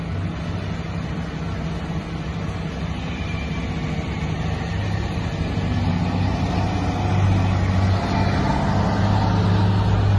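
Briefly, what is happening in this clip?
Heavy truck engine growing louder as it passes close.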